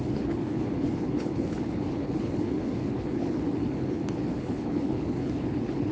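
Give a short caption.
Jet airliner cabin noise in flight: a steady low drone from the turbofan engines and the air rushing past the fuselage, heard from a window seat.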